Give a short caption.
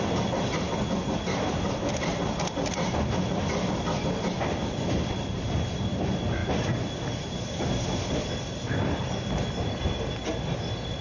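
Steam-hauled train rolling, heard from the caboose: steel wheels rumbling and clicking over the rails, with a steady high-pitched wheel squeal.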